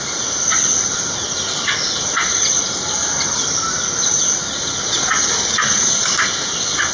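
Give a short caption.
Insect chorus with a steady high-pitched pulsing drone.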